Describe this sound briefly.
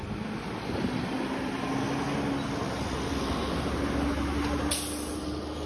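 Seagrave fire engine's diesel engine running as the truck pulls away and drives past, its pitch rising as it accelerates.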